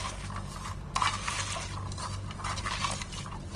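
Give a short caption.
A hand squeezing and tossing sliced raw onions with salt in an aluminium pot, with irregular crackly squelching and scraping against the metal sides. The salt is being rubbed into the onions to draw out their juice for pakoda batter.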